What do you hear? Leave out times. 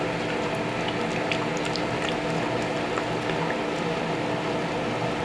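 A British Shorthair cat chewing and tugging at a strip of chicken-breast jerky, with scattered faint wet clicks and smacks over a steady background hum and hiss.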